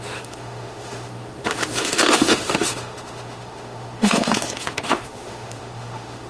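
Manila paper envelope rustling and crinkling as it is handled and opened, in two short bouts, the first about one and a half seconds in and the second about four seconds in.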